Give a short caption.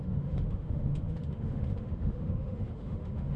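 Car driving through a concrete parking garage, heard from inside the cabin: a steady low rumble of engine and tyres with a faint steady hum. A few brief knocks come through now and then.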